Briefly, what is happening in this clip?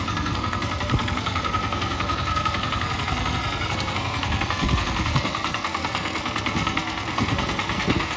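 Single-cylinder diesel engine of a two-wheel walking tractor (power tiller) running with a steady rhythmic chug.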